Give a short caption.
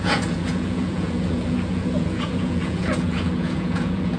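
A dog eating dry kibble from paper plates, with scattered crunches and clicks over a steady low hum.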